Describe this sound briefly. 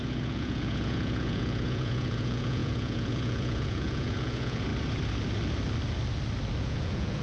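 Stearman biplane's radial engine and propeller in flight, a steady drone with wind rushing over the microphone.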